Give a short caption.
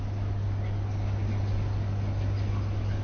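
A steady low hum at one deep pitch, unchanging, with a faint hiss over it.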